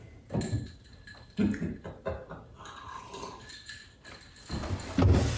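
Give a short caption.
Handling noises of small items being moved about on a wooden desk.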